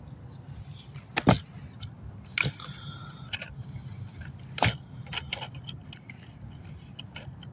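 Scattered sharp clicks and small rattles of drone gear being handled and packed up, with a short tone a little under two and a half seconds in.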